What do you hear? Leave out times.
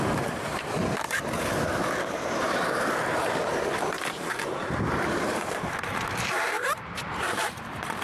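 Skateboard wheels rolling on concrete, broken by repeated sharp clacks of the board's tail popping and the board landing.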